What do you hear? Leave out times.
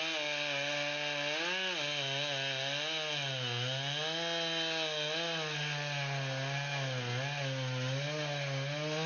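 Stihl MS 441 C two-stroke chainsaw cutting into rambutan wood at full throttle, its engine note dipping and rising as the chain bites.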